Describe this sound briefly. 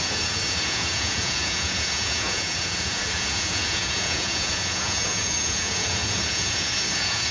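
Freight train cars rolling past with a continuous high-pitched screech from steel wheels squealing, several shrill tones at once that fade in and out and shift in pitch. The screech comes from the wheels crossing a switch.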